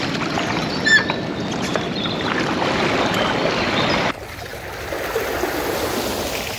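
Rushing water of a flooded stream, a steady noisy rush that cuts to a quieter rush about four seconds in and stops abruptly near the end.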